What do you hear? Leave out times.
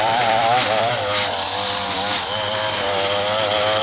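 Gas-engine string trimmer running while cutting thick overgrown grass, its engine speed wavering up and down as the line bites into the growth.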